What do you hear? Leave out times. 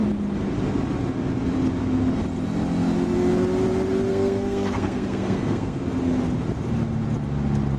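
Car engine heard from inside the cabin at track pace, repeatedly revving up in rising runs broken by quick upshifts, dropping back between them.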